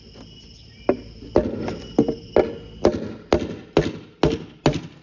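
Hammer blows on a pine board, about ten sharp strikes at roughly two a second, starting about a second in: knocking out an arrow stuck fast in the wood.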